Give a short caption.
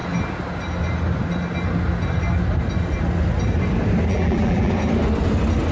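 Pacific Surfliner passenger train pulling out along the platform: a steady rumble of bilevel cars rolling on the rails.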